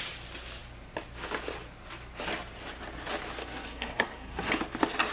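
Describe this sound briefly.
A cardboard model-kit box being handled and opened by hand.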